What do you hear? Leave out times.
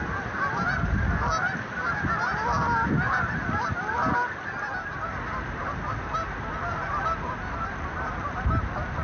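Flock of Canada geese honking.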